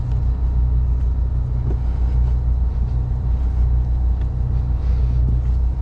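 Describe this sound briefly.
Boat engine running steadily at low speed, a deep, even rumble, with a few faint knocks scattered through it.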